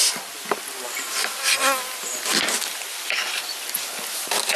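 A flying insect buzzing close by, its pitch wavering, and three sharp knocks of a knife cutting lemons on a wooden cutting board in the second half.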